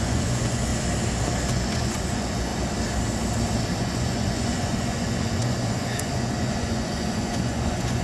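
A Hankyu 1000 series electric train standing at a platform, humming steadily from its onboard equipment while stopped, with a few faint ticks.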